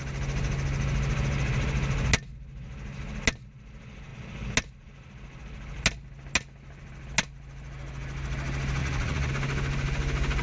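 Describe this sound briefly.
Steady engine and rotor noise of a Robinson R44 helicopter in flight with a low hum, heard through an open door.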